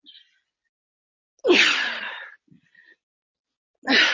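Two heavy, breathy exhalations from a woman straining through a body-weight exercise, about two seconds apart, each lasting about a second.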